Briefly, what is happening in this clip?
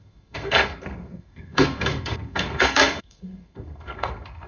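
Intermittent clatter, knocks and rustling of objects being handled in a small room, in short irregular bursts.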